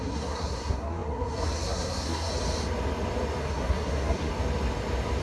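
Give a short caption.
EN57 electric multiple unit approaching on the track: a steady low rumble that grows slowly louder as it comes closer.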